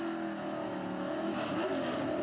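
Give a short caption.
Gasser drag cars' V8 engines at full throttle, their pitch climbing and dropping again and again through gear shifts as they run down the drag strip.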